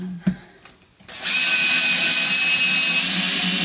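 Cordless drill/driver driving a screw through the face of a reclaimed-wood floorboard. After a single knock, the motor starts about one and a half seconds in and runs steadily under load.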